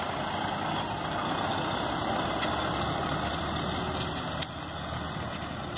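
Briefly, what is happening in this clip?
DAF XF 460 tractor unit's six-cylinder diesel engine running steadily as the truck drives slowly around at low speed.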